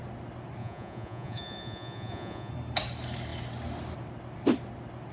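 A soda fountain dispensing briefly: a hiss of about a second, starting suddenly about three seconds in. Before it a thin steady high tone sounds for about a second and a half, and a sharp click follows near the end, over a steady low hum.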